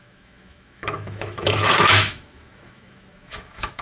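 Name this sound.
metal parts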